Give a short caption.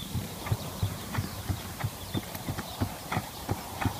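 Hooves of a barefoot horse, its shoes just taken off, trotting on hard, uneven grass ground.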